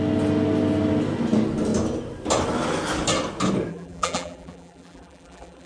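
Hydraulic lift's pump motor humming steadily, cutting off about a second in as the car arrives. Then come a few clunks and rattles from the lift doors opening, followed by faint background.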